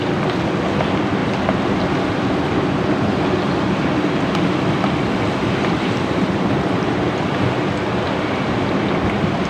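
Sliced onions sizzling steadily in deep hot oil in a karahi, stirred now and then with a wooden spatula, being fried to a light golden brown.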